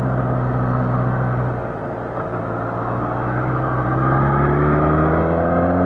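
2019 Suzuki Katana's inline-four engine running under way. It holds steady at first, eases off about one and a half seconds in as the throttle closes, then pulls again with a steadily rising pitch as the bike accelerates.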